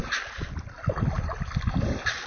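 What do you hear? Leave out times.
Pond water splashing and gurgling as fish churn the surface taking scattered feed, with several sharper splashes.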